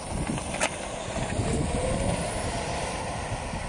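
Ford F-150 Lightning electric pickup pulling away and driving off: mostly tyre and road noise with a low rumble, and a faint rising whine about halfway through as it speeds up.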